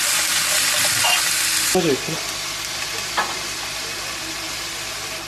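Beef strips and whole garlic cloves sizzling in a frying pan, turned with chopsticks. The sizzle drops away sharply about one and a half seconds in and goes on more faintly.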